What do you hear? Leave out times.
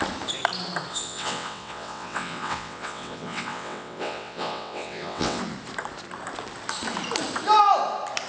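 Table tennis rally: the celluloid-type ball being struck by rubber-faced bats and bouncing on the table, a quick series of sharp clicks.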